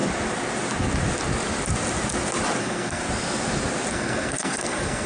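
Hands handling a plastic Blu-ray case: three sharp clicks spread a couple of seconds apart, with soft low thuds of the case being moved between them.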